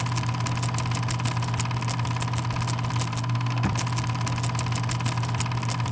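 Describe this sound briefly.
A small machine running.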